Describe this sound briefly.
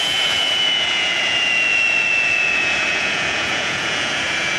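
Boeing 747SP's Pratt & Whitney JT9D turbofan engines running with a steady roar and a high whine that slowly falls in pitch.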